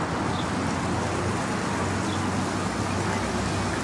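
Steady road traffic noise, an even rumble that does not rise or fall.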